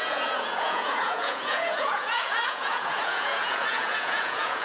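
An audience laughing and chuckling together, many voices overlapping without a break.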